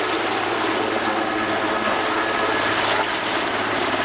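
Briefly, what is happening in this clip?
Border Guard rescue helicopter hovering low over the sea during a winch rescue: steady, loud rotor and turbine noise with a constant low hum, its downwash churning the water.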